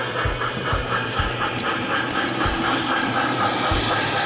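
Model steam locomotive sound from the Proto-Sound 3.0 system of an MTH Premier O-scale Pennsylvania J1 2-10-4: steady chuffing at about four beats a second, with a steady hiss rising about three seconds in.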